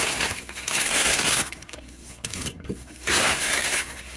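Cardboard packing sheets being lifted and handled, rustling and scraping in two bursts with a quieter stretch between.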